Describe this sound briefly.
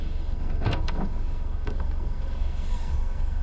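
A vehicle's steady low rumble, with three sharp knocks.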